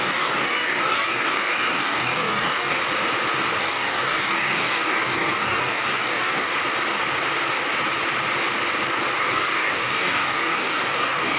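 Steady, loud machinery running, a constant hiss and hum that does not change.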